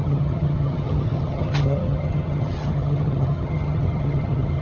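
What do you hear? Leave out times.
Steady low hum inside a Shinkansen car standing at a station platform, from the stationary train's running equipment. A few faint clicks and brief faint tones sit over it.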